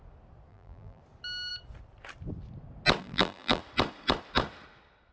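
A shot timer gives one start beep. About a second and a half later a Glock 45 9mm pistol fires six quick shots, roughly three a second, in a Bill Drill from a concealed draw.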